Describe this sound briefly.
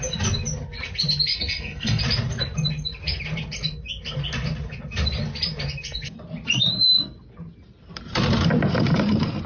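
Canaries calling.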